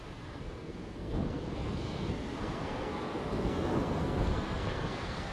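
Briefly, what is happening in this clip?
Ocean surf breaking and washing up a sandy beach, swelling and easing as the waves come in, with wind buffeting the microphone.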